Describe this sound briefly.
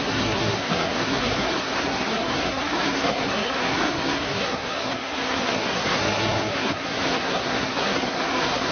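Wind on the microphone over the steady running of a harbour tour boat's engine, with water washing past the hull.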